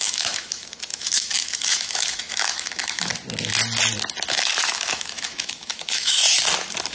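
Plastic foil wrapper of a trading-card pack being torn open and crinkled by hand: a dense, irregular crackling.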